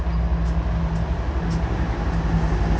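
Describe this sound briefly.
A train passing.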